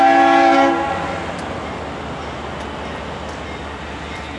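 Leslie RS3L three-chime air horn on a GE Dash 8-40CW locomotive sounding a held chord that cuts off about a second in: a grade-crossing warning. A steady low rumble and noise follow as the train approaches.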